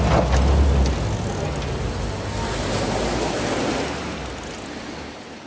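An army jeep's engine pulling away over rough ground, fading as it goes into the distance, with sea waves washing behind it. The whole sound fades out near the end.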